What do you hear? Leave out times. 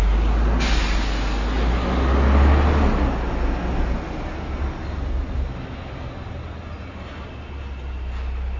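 Street traffic with a low rumble throughout.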